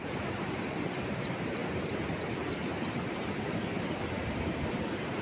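Steady rushing rumble of a moving vehicle. Over the first three seconds, about ten short, high, rising chirps repeat roughly three times a second.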